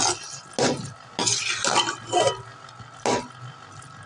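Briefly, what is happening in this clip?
Slotted metal spatula scraping and knocking against an aluminium pot as thick carrot halwa with khoya is stirred and pressed while it is being fried down.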